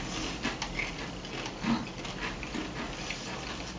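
Pringles Loud potato crisps being chewed: irregular small crunching clicks.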